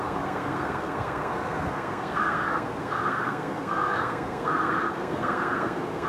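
A crow cawing six times in a steady series, about one caw every two-thirds of a second, starting about two and a half seconds in, over a faint steady background hiss.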